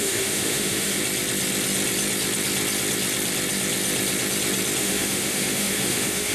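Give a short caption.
Jawa Babetta 210 moped's small single-cylinder two-stroke engine running.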